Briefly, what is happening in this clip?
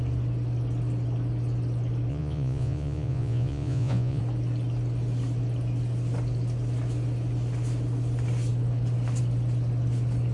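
Reef aquarium running: a steady low pump hum with water pouring and trickling, and a few faint ticks.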